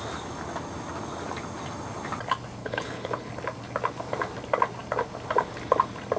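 Two-week-old Boxer puppies giving short, quick squeaks, about three a second, starting about two and a half seconds in.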